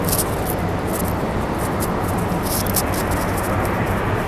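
Light irregular scratching and rustling from a hand-held phone's microphone being handled while walking, over a steady low background hum.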